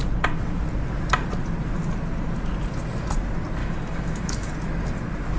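Lobster meat being picked out of cracked shell by hand on a wooden cutting board: a few small, sharp clicks and crackles of shell over soft, squishy handling of the meat.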